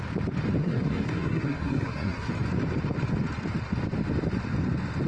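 John Deere 5405 tractor's three-cylinder diesel engine running steadily under load while driving a rear-mounted rotavator through the soil.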